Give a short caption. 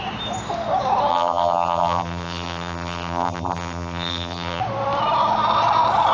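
Chickens calling.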